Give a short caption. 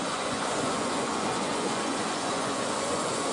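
Train rolling past close by.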